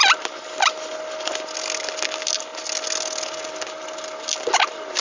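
Work sounds played back at eight times speed: handling and scissor-cutting of a plastic guard-sticker sheet turned into short squeaky chirps, the loudest right at the start and another near the end, over faint rustling and a steady high hum.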